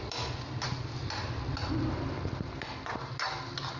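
Spatula stirring thick carrot halwa in a metal frying pan, each stroke a short scrape against the pan, about two a second.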